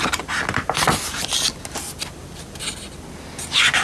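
Glossy photobook pages being turned by hand, with brief paper rustles and slides at the start, about a second in, and again near the end.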